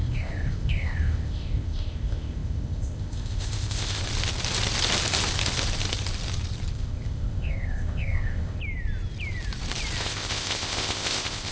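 A bird calls two runs of four or five quick down-slurred whistles, one near the start and one about seven and a half seconds in. Under them a high hiss swells up and fades twice, over a steady low rumble.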